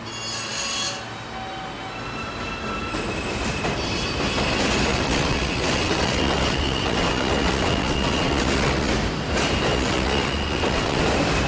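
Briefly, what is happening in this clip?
New York City Subway R160 train running along an elevated steel structure.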